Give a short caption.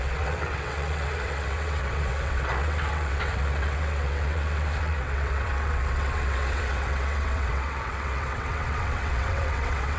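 Fiat-Hitachi 200.3 excavator's diesel engine running steadily as the machine digs and moves soil, with a few short knocks.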